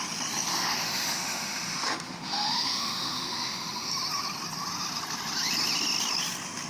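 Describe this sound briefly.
Traxxas Stampede VXL RC monster trucks running on dirt: the brushless electric motors whine, rising and falling in pitch as the trucks speed up and slow down, over the rush of tyres on dirt.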